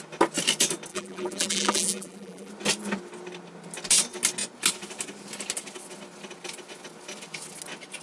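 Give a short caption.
Plastic parts of a GM full-size truck instrument cluster clicking and knocking as the circuit board is set into its housing and the gauge face is fitted.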